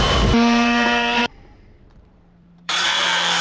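Power tools in quick cuts: a harsh cutting noise as a spinning disc bites into a metal can, a brief steady whine, then after a lull of about a second and a half a cordless circular saw cutting through a wooden door.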